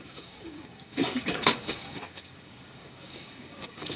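Domestic pigeons cooing, with a brief burst of loud clattering knocks a little over a second in.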